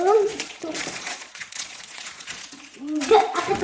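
Thin plastic packaging crinkling as hands work it open, in short faint rustles, with a little murmured speech.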